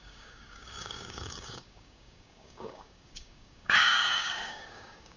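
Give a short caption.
A person slurping hot tea from a china cup held close to the microphone.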